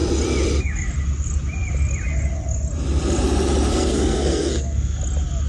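Spectacled cobra hissing with its hood spread in defence: two long breathy hisses of about two seconds each, the first ending about half a second in, the second starting about two and a half seconds in.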